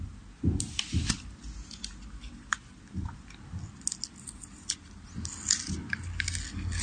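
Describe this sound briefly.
Plastic wire spool handled by fingers: faint scattered clicks and scratchy crackles of fingernails and fingertips on the plastic, with dull handling thumps.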